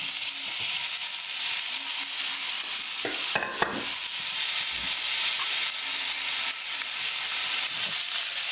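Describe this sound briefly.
Chicken breast strips frying in a stainless-steel pan.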